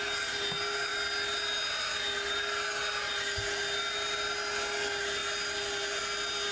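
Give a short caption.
Dirt Devil Quick Flip Pro cordless handheld vacuum running with a steady motor whine, its nozzle worked over car floor carpet to suck up dirt.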